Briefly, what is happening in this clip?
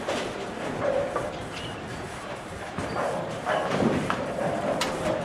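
Bowling alley din: balls rumbling down the lanes and pins clattering.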